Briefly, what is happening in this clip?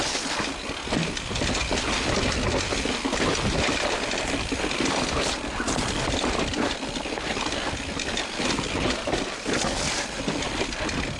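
Mountain bike rolling over a rough, rocky trail: a constant clatter of knocks and rattles from the bike and tyres over the stones, with a low rumble underneath.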